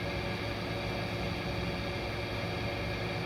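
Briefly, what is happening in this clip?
Steady workshop machine hum, a low drone with several steady tones over a light hiss, from machinery running in the shop.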